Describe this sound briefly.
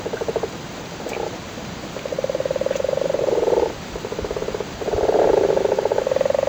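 Several male common frogs calling in chorus at spawning time.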